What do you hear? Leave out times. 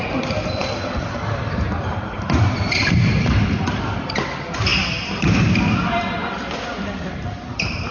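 Badminton rallies: sharp racket-on-shuttlecock hits at irregular intervals, mixed with players' footfalls on the court floor and voices chattering around the hall.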